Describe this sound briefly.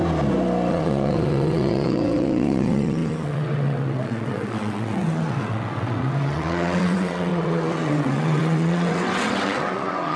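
Turbocharged 1999 Mazda Miata four-cylinder engine of the Exocet Off-Road revving hard on a race track.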